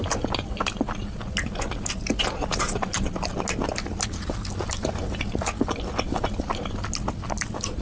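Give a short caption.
Close-miked eating: wet chewing, lip smacks and mouth clicks as pieces of luchi, puffed fried flatbread, dipped in meat curry are eaten, with occasional crunches.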